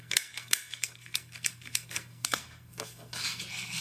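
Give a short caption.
Handheld corner-rounder punch clicking repeatedly as it rounds the corners of a sheet of cardstock, with paper handling between the clicks.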